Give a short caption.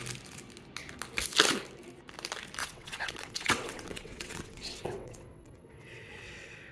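A foil Pokémon booster pack wrapper crinkling and crackling in irregular bursts as it is handled and opened.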